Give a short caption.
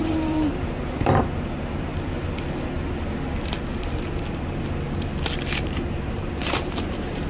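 Honeycomb kraft paper packing wrap being pulled apart and unwrapped by hand, crinkling and rustling in short bursts.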